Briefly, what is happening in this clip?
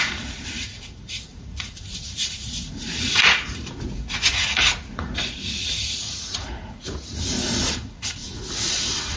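A sheet of A4 paper being folded and creased by hand on a tabletop.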